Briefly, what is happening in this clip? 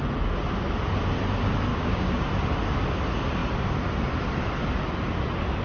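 Steady low rumble of background traffic noise in a concrete car park, with no distinct events.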